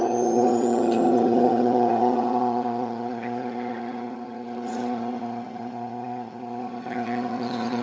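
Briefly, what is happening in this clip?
Human Tecar Synergy VISS handy mechano-acoustic vibration unit running its 120 Hz programme: a steady, somewhat noisy buzz from the vibrating air column in the tubes that drive the pods strapped on the thigh.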